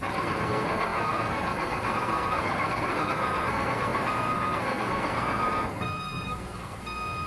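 Truck's reversing alarm beeping about once a second over steady vehicle running noise. The beeps are faint at first and come through plainly in the last second or two.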